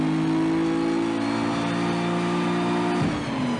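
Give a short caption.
Car engine at full throttle on a chassis dynamometer, its pitch climbing steadily through the pull.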